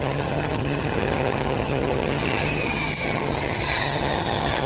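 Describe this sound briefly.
F-35B Lightning II jet engine (Pratt & Whitney F135) running.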